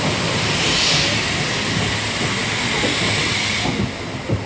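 Loud steam hiss from a GWR 1400 class 0-4-2T tank engine pulling away, typical of open cylinder drain cocks. It swells about a second in and cuts off suddenly about four seconds in, leaving a few faint knocks from the departing train.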